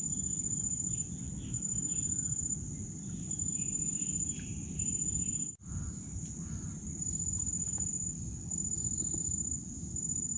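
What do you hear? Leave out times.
Insects trilling.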